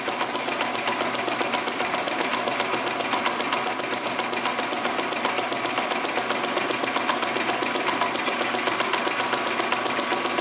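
Metal lathe running steadily with the spindle turning a 2 1/4-inch belt pulley while the tool cuts its V-groove, a fast, even mechanical clatter.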